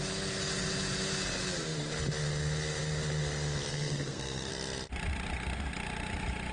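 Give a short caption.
Racing go-kart engine heard onboard at speed, its pitch climbing and dropping as the driver accelerates out of corners and lifts into them.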